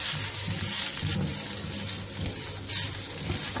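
Sliced onions with garlic and ginger sizzling in oil in a black kadhai, being roasted until browned, while a spatula stirs and scrapes them against the pan in repeated strokes.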